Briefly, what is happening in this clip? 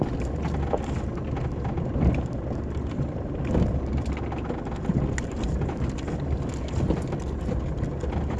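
Mitsubishi Pajero Mk2's engine running at low speed, heard from inside the cab, with scattered clicks and knocks as the vehicle jolts down a rocky dirt track.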